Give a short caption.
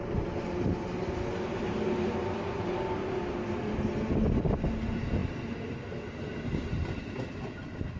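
JR Kyushu 415 series electric multiple unit pulling away from a station and gathering speed.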